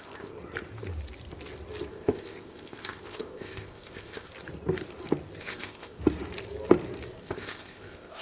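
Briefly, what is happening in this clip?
A hand in a plastic glove squishing and tossing chicken pieces in a wet egg-and-cornstarch marinade in a glass bowl. It makes irregular wet squelches and small clicks.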